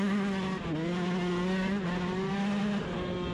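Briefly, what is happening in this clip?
Yamaha dirt bike engine running under the rider, heard up close from the bike itself.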